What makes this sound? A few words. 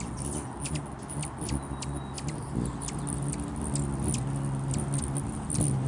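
hummingbird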